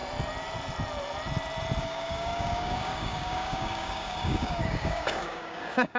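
Sur Ron electric dirt bike's motor whining under throttle, its pitch rising slowly as the bike picks up speed, with wind buffeting the microphone. The whine stops with a short knock about four and a half seconds in.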